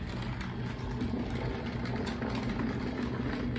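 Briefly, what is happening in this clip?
HO scale model train running on the layout.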